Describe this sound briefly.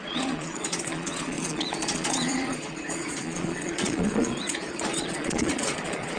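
Small metal parts of an electric iron being handled on a concrete ledge: light clicks and clinks of a sheet-metal element cover, washers and nuts.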